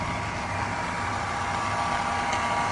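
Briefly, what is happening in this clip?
HO-scale model train passing: a Santa Fe diesel locomotive and its freight cars running by on the track, making a steady hum with a higher whine over it.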